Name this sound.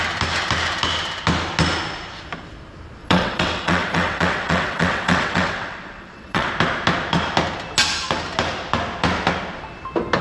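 hammer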